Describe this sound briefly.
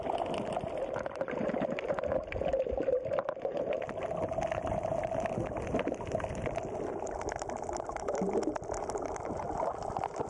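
Muffled underwater water noise and gurgling picked up by a submerged camera, continuous and fluctuating.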